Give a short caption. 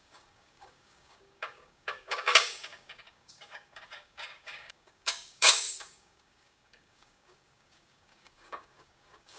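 Steel parts, magnetized spacers and clamps being set down and shifted on a steel fixture welding table: scattered metallic clicks and clanks. A few louder clanks ring briefly.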